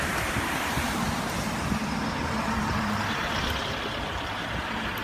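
Steady running noise of a road vehicle: a low hum under an even hiss.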